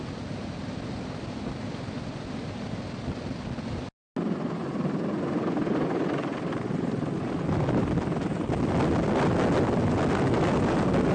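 Steady rushing noise of a CH-53 heavy-lift helicopter in flight, mixed with wind. After a brief dropout about a third of the way in, it gives way to the louder rotor wash and blade chop of a CH-53 hovering low overhead, loudest near the end.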